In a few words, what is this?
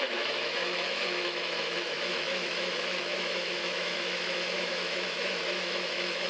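blender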